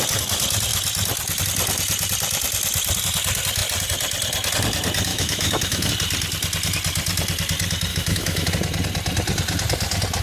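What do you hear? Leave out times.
Ducati 748 SPS's 90-degree V-twin engine idling steadily with the bike standing still.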